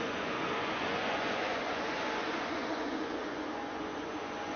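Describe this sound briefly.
German ICE electric high-speed train running past.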